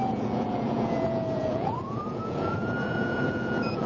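Police cruiser's siren wailing: the pitch slides slowly down, sweeps up about two seconds in, holds high, then starts falling again near the end. Underneath it is the steady road and engine noise of the cruiser at high speed.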